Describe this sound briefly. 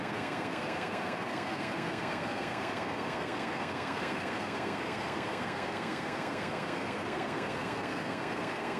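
Steady rush of a large waterfall: one even, unbroken roar of falling water that holds the same level throughout.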